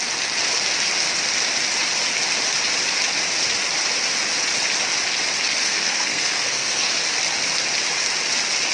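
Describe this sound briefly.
Heavy rain falling steadily: a dense, even hiss of rain with no lulls.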